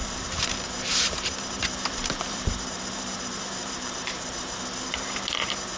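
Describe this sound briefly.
Steady electrical hum and hiss from a webcam's built-in microphone.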